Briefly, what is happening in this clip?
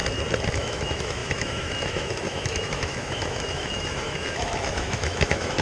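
G scale toy train running on plastic track, heard from a camera riding on one of its tank cars: a steady rumble of wheels and drive with scattered clicks over the track.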